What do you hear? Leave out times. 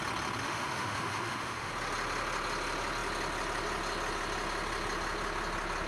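A 2007 Ford F750 service truck's diesel engine idling steadily, heard close by.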